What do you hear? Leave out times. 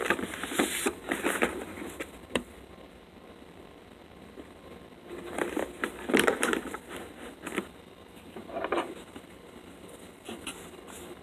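Cardboard product box being handled on a table and slit open with a hobby knife: irregular taps, scrapes and rustles.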